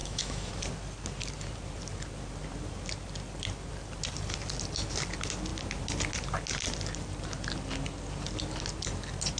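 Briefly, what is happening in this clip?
Crunchy keropok crackers being bitten and chewed: faint, irregular crunches.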